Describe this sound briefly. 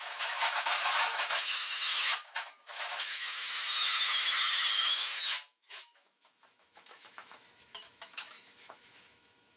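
Circular saw cutting metal diamond plate.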